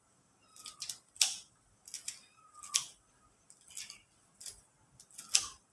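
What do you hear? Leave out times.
Kitchen scissors snipping green chilies into a bowl.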